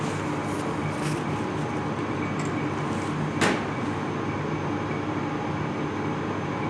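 Steady mechanical drone of a commercial kitchen's ventilation, with a low hum, under a few faint clicks and one sharp knock about three and a half seconds in.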